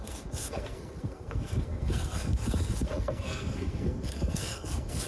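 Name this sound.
drawknife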